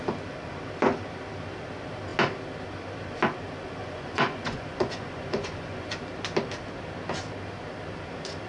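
A kitchen knife chops on a plastic cutting board. First come a few sharp knocks about a second apart, then quicker, lighter taps, and near the end the blade scrapes the chopped pieces together.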